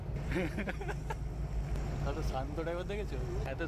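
Steady low rumble of a Tata bus's diesel engine and road noise, heard from inside the driver's cab while driving, with people talking over it.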